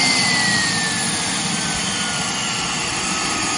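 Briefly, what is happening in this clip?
Model turboprop engine of a large RC Pilatus Porter running on the ground: a steady turbine rush with a high whine.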